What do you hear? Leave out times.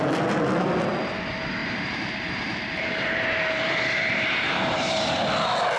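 RAF Eurofighter Typhoon jet passing low, its twin EJ200 turbofans giving a loud, steady roar.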